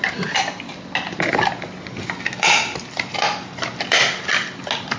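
A pit bull-type dog chewing a treat: irregular crunches, smacks and clicks of its jaws, with louder crunches about two and a half and four seconds in.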